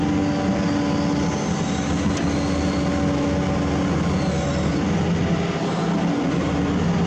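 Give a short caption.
Amphibious backhoe's engine and hydraulics running steadily as the boom and bucket work. A steady droning tone breaks off and returns a few times over a constant engine rumble.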